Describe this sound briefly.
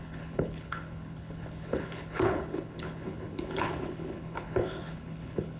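Chewing and crunching hard kerupuk crackers close to the microphone.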